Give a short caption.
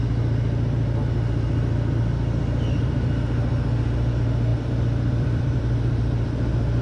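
Engine of a wooden Thai longtail boat running steadily while the boat is underway, a constant low drone.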